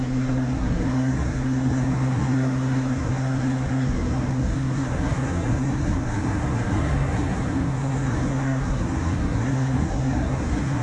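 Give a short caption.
Steady buzz of the S800's 2212 1400KV brushless motor driving an 8x6 APC propeller, heard on board over a rush of air.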